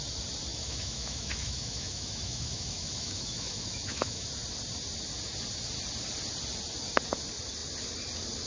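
Steady high-pitched drone of a cicada chorus over a low background rumble, with a few sharp clicks about halfway through and again near the end.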